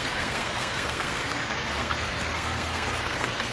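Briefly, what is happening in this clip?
Steady hiss of falling rain.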